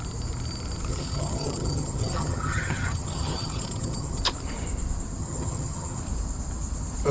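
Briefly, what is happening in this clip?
Steady high-pitched drone of insects over a low background rumble.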